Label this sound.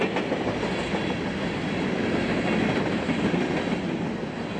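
steam train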